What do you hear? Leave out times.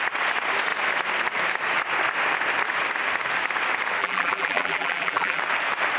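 Audience applauding steadily as a brass band's march ends.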